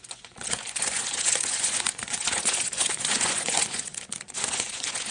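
Clear plastic bag and small plastic packets of diamond-painting drills crinkling as hands rummage through them, a continuous crackly rustle with a brief lull just under half a second in.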